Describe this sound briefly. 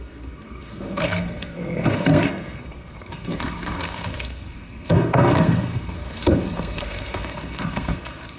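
A whole roast sheep being pulled apart by hand and cut with a knife on a metal tray: irregular cracks and tearing as joints and meat come apart, with knocks against the tray.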